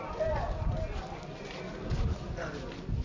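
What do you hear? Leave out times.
People's voices talking on a street, with irregular low thumps from walking with the camera.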